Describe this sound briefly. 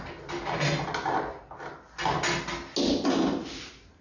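Small metal ceiling-fan parts clinking and scraping as a washer and nut are fitted and tightened by hand on the fan's rod, in two bursts of short clacks with a pause between.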